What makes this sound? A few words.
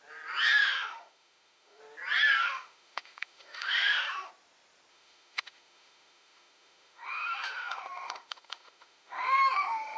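cat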